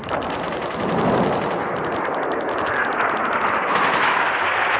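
Automatic gunfire: rapid trains of shots over a heavy, steady din, with one long burst from about two seconds in that lasts roughly two seconds.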